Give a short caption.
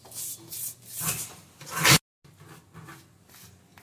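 Grout float rubbed and scraped across wall tiles in repeated short strokes, working grout into the joints.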